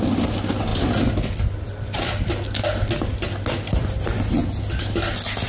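A cardboard shipping box being cut open with scissors and torn apart by hand: packing tape and cardboard scraping, crackling and tearing, with many irregular clicks and knocks.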